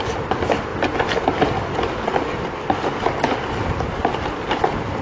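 A kitchen utensil scraping and clicking against cookware, with irregular light clicks several times a second, as melted chocolate is scraped out and stirred into the ice cream mixture.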